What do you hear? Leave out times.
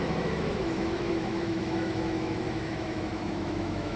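Renault R312 city bus under way, heard from on board.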